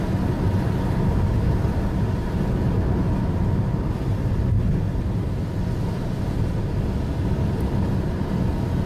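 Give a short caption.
Steady in-cabin road noise of a car driving on a wet road: a low rumble of tyres and engine.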